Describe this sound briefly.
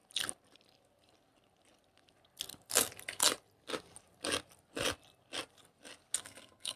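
Two people chewing mouthfuls of rice and fish curry eaten by hand: a run of short, sharp chewing sounds.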